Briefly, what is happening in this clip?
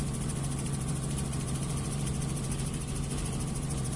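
Engine and rotor of a small open-cockpit rotorcraft running steadily at high power during its take-off roll, heard from on board as a loud, unchanging drone.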